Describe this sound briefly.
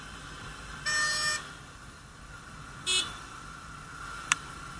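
Vehicle horn honking in traffic.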